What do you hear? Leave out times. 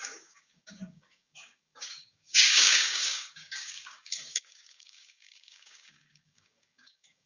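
Rustling and scraping of a person getting up and moving away from a desk microphone.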